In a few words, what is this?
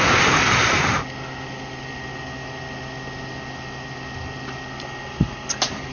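high-voltage arc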